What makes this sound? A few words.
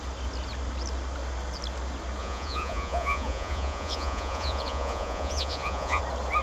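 animal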